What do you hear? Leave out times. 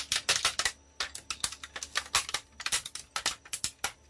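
Twin-shaft shredder's steel hook cutters crushing a hard plastic toy.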